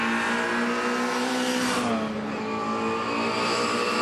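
Historic saloon racing cars with small four-cylinder BMC A-series engines running at speed on the circuit. The engine note is steady, dips about halfway through, then rises again.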